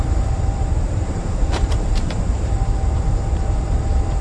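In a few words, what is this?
machine hum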